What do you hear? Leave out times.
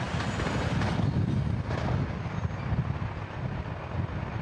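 Freight cars of an intermodal train rolling past, their steel wheels clattering over the rail joints.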